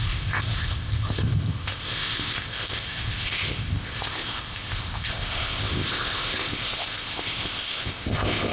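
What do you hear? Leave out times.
Dry bamboo stalks and branches rustling, scraping and snapping as they are pulled off a brush pile.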